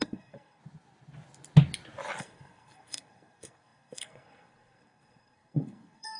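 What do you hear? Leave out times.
Scattered sharp clicks and light knocks from a computer mouse being clicked and handled on a desk.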